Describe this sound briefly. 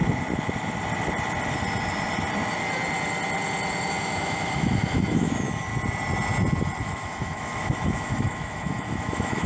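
Diesel engine of a Western Star 4900SA truck running steadily while it drives the hydraulic Hiab knuckle-boom crane being raised, with a steady high whine over the engine and uneven low rumbling surges.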